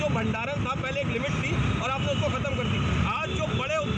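A man speaking in Hindi into press microphones, with a steady low rumble of background noise under his voice.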